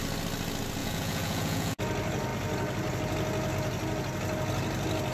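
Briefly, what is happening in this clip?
Ursus C-4011 tractor's four-cylinder diesel engine running steadily, heard from the driver's seat.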